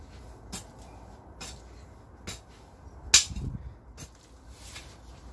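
Long-handled hoe chopping into loose garden soil. There are light sharp strikes about once a second, and the heaviest blow, a dull thud, comes a little past halfway.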